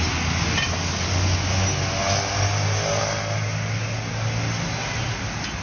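Road traffic noise with a motor vehicle engine running steadily close by, a low even drone.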